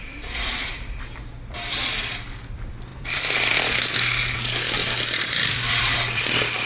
Shífēn St, Pingxi District, New Taipei City - Through the town's streets